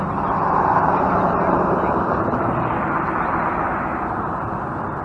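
Road traffic noise, a steady hiss that swells as a car passes about a second in and then slowly fades.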